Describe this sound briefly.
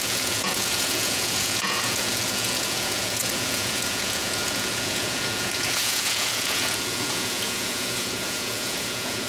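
Beaten eggs sizzling as they fry into an omelette in a hot nonstick skillet.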